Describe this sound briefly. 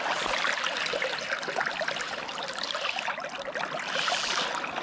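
River water running and rippling steadily, with a few faint ticks.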